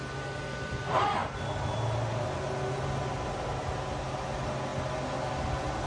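Mazak MTV-515/40N vertical machining center running with its through-spindle coolant on: a steady hum with several faint steady whine tones. A brief rushing swell comes about a second in.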